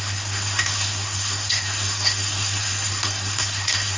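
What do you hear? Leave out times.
Metal spoon scraping and clinking against a ceramic bowl and a stainless-steel kadhai as thick masala gravy is stirred, over a steady sizzle of the gravy cooking.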